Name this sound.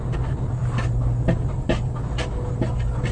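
chicken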